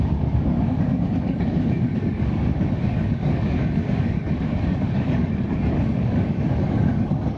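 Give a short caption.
Coaches of a passing Indian Railways express train going by at speed: a steady, loud rumble from the wheels and bogies with a continual clatter over the rail joints.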